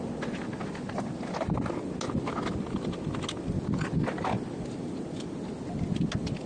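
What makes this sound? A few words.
clicks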